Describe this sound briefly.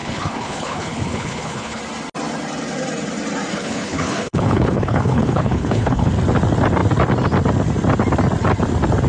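Metal repair work on an excavator wheel spindle.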